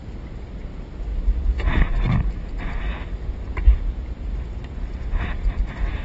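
Kayak paddle dipping into the sea in a few strokes, with short splashing sounds and a single sharp knock between them, over low wind rumble on the microphone.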